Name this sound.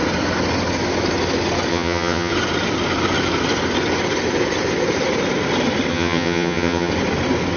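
combine harvester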